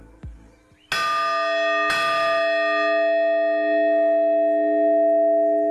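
Freshly cast metal bell struck twice, about a second apart, then ringing on with several steady, lasting tones.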